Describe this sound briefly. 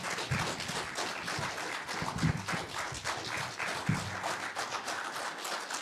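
Audience applauding: a steady patter of many hands clapping that starts at once and carries on evenly.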